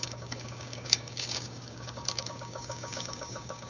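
Heat-transfer foil sheets being peeled off foiled cardstock and handled: faint crinkling and small crackles, with one sharper crackle about a second in.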